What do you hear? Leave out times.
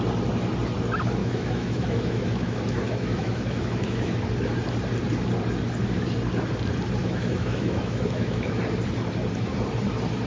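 Chihuahua puppies whimpering in short, high squeaks that slide in pitch.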